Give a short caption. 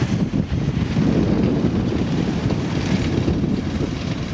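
Wind buffeting the microphone.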